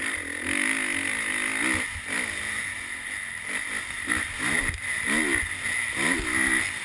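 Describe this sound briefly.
Honda CRF450R's single-cylinder four-stroke engine revving up and down over and over as the motocross bike is ridden hard around a dirt track, the revs dropping away briefly several times as the throttle is shut.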